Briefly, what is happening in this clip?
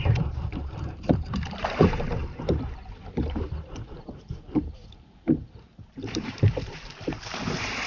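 Knocks, rumble and water sounds from a fishing kayak while an angler fights a hooked alligator gar, with shouted exclamations. The sound starts suddenly and loud, with several louder noisy outbursts later on.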